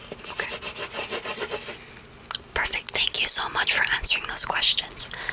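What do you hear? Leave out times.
Soft whispering close to the microphone, with a pencil rubbing and scratching on paper as answers are written down. The whispering comes in stretches, with a quieter spell of faint scratching in between.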